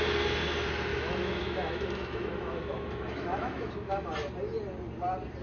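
Shop ambience: indistinct voices of people talking at a service counter over a steady low hum. A rush of noise at the start fades over the first couple of seconds.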